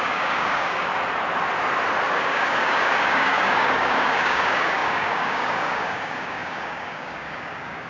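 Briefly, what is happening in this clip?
Road traffic passing.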